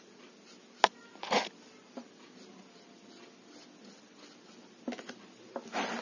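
Paintbrush working on a paper workbook page: short scratchy rubbing strokes and two sharp clicks, one about a second in and one near the end, over faint room hiss.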